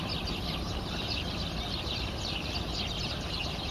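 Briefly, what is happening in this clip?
Wetland ambience: a dense, steady chorus of high-pitched chirping over a low rumble.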